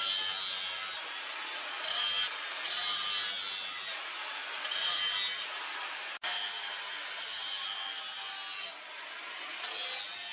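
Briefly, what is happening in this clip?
Power grinder's abrasive disc grinding a forged steel spear blade made from a wheel bearing race.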